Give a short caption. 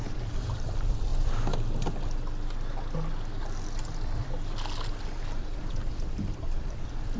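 Steady low rumble of wind and water around a small boat, with a faint steady hum, scattered small clicks and a few short hissing splashes in the water.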